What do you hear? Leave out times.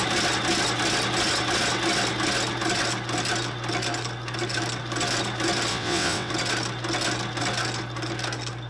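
Sole stitching machine running, stitching a midsole onto a welted boot: a fast, even clatter of stitches over a steady motor hum.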